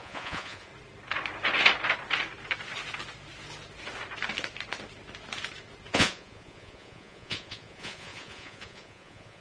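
Wrapping paper rustling and crinkling in uneven bursts as a roll is pulled open and handled, with one sharp crackle about two-thirds of the way in and only faint rustles after.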